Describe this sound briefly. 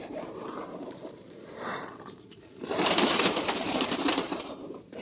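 A flock of domestic pigeons crowding together on the ground, cooing, with noisy flurries of wings and scuffling broken by sharp taps.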